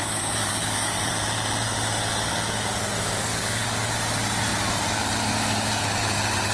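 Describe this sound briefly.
Semi truck's diesel engine running hard under load as it pulls the weight-transfer sled down the track.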